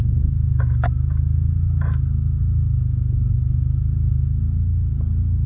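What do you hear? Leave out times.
ATV engine running steadily during a ride, a low, even drone that shifts slightly in pitch.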